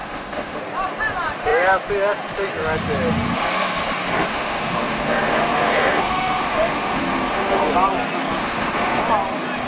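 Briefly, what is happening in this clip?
Lifted mud trucks' engines running hard as they plough through a mud pit, mixed with a crowd's unintelligible shouting and talk.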